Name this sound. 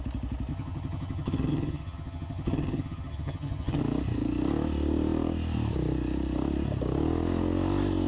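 motorcycle engine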